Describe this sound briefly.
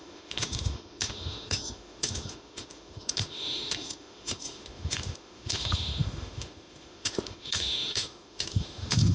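A small hand digging tool chopping and scraping into stony soil.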